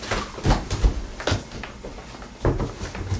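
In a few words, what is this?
thumps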